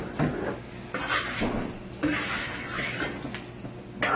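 Long spoon stirring egg and potato curry in a large pot: soft, irregular scrapes and sloshes, a stroke every half-second or so.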